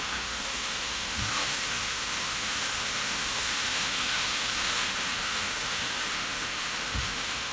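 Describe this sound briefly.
Beef browning in a hot skillet, a steady sizzle, with a few soft knocks.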